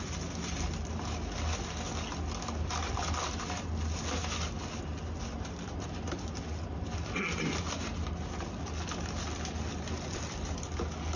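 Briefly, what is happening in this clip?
Crinkled brown packing paper rustling and crackling as it is pulled out of a cardboard product box.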